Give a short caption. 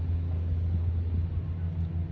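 Diesel engines of excavators running with a steady low drone, with a few short knocks.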